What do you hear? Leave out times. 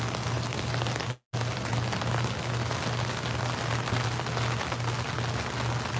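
Rain pouring steadily: a dense, even hiss dotted with countless individual drop taps.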